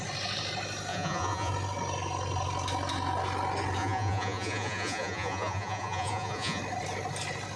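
Diesel engine of a JCB 3DX backhoe loader running under work, with a steady whine that sets in about a second in, as the backhoe arm and front bucket move earth. A few sharp clicks and scrapes come through.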